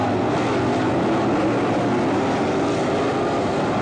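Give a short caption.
Dirt-track race car engines running at racing speed as a field of cars laps the oval. Their pitch rises and falls continuously as they pass and lift through the turns.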